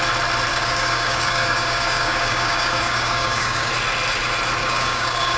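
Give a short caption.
South Bend lathe running with a steady whine, the chuck spinning.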